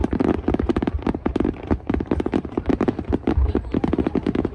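Aerial fireworks going off in a rapid barrage: a dense, continuous run of sharp cracks and pops, many a second, over deep booms.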